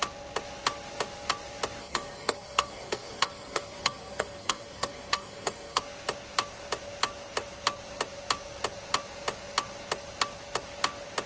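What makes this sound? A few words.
ticking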